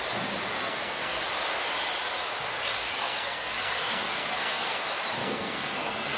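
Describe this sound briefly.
Several electric radio-controlled off-road buggies, such as the Associated B4, racing together. Their motors and gears whine, rising and falling again and again as the cars accelerate and brake, over a steady hiss.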